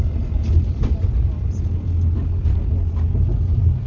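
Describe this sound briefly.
A city tram running along its rails, heard from on board: a steady low rumble throughout.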